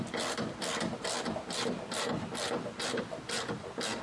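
Hand ratchet clicking in short back-and-forth strokes, about two a second, as it tightens the bolts that hold a kayak landing gear mount. The strokes pause briefly before one last stroke near the end.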